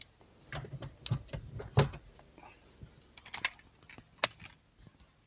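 Irregular clicks and knocks from a 2012 Scion xD's driver's seat being moved all the way forward, with the sharpest knocks about two seconds in and near the end.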